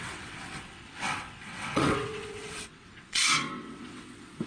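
Homemade compressor cart's steel frame set down upright on a concrete floor: two sharp metallic clanks about a second and a half apart, the first with a short ringing tone.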